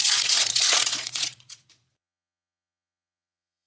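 Foil wrapper of a Topps Chrome Update baseball card pack being torn open and crinkled by hand, for about two seconds before it stops.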